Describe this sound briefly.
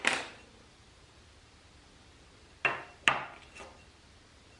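Sharp metallic clinks as a screwdriver and a transmission clutch apply piston are handled and set down on a metal-topped workbench. They come in three clusters of two or three knocks.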